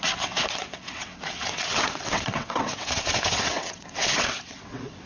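Scissors cutting through a paper mailer envelope, with the paper crinkling and rustling as it is cut and opened: a rapid run of snips and crackles, the loudest crinkle about four seconds in.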